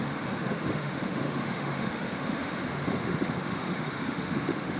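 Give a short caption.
Tractor engine running steadily as it tows a loaded bale trailer, under wind noise on the microphone.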